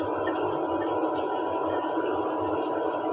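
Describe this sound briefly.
Kitchen tap running steadily into a sink while a stainless steel pot is rinsed under it, with a thin steady tone underneath.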